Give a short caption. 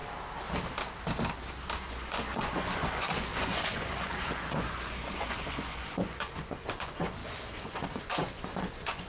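Plastic lower front bumper section of a 2018 Jeep Grand Cherokee being pushed into place by hand, its clips clicking into the holes in the upper bumper: a string of irregular clicks and knocks.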